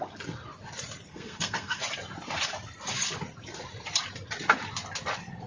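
People eating with their hands off banana leaves: scattered chewing and lip-smacking noises with soft rustling, in short irregular clicks.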